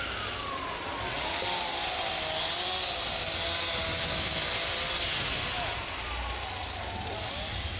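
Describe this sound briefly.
Emergency vehicle siren wailing.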